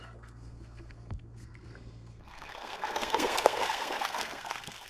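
Splashing water starts suddenly about halfway in and carries on, noisy and choppy, typical of a hooked largemouth bass thrashing at the surface. Before it there is only a steady low hum.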